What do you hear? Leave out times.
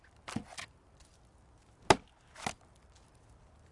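Axe chopping into a wooden log.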